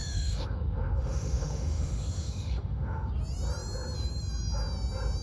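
Hungry black-and-white kitten meowing loudly for its mother: long, high-pitched cries that repeat, with about three calls in a row.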